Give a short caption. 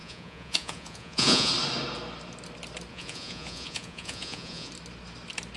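Typing on a Chonchow tenkeyless membrane gaming keyboard, a fast run of soft key clicks. It is membrane keys, not the Cherry MX Blue switches the keyboard was sold with.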